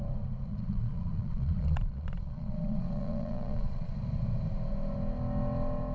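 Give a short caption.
Car being driven at speed on a race track, heard from inside the cabin: a steady heavy low rumble of engine and road noise.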